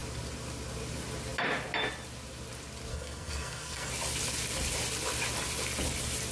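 Chopped green bell pepper frying in oil with onions, garlic and ginger in a pot, stirred with a wooden spoon; the sizzle grows louder from about three and a half seconds in. Two sharp knocks about one and a half seconds in.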